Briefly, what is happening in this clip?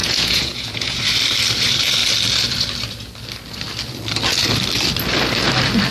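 Rustling and crinkling as bags and clothing are handled.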